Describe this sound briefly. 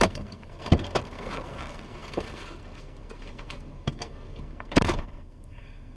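Inside a parked car: a steady low hum with a handful of sharp clicks and knocks.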